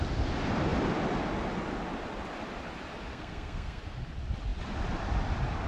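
Small sea waves breaking and foamy surf washing up a flat sandy beach, swelling about half a second in and again about four and a half seconds in, with wind rumbling on the microphone.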